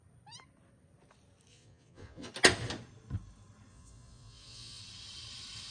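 A kitten's short, wavering meow, then two loud clicks as a Rinnai gas stove's knob is turned to light the burner, followed by the gas flame hissing steadily and growing louder.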